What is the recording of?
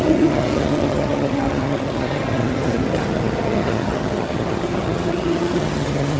Medellin Metro Walla Calm AmbiX
Walla from a Medellin's metro station in a calm day AmbiX. Recorded with Zoom H3-VR.